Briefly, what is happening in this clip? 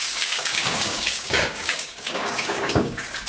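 Water pouring from a large plastic jug as it is tipped up to a person's mouth, overflowing and splashing steadily onto the shower floor.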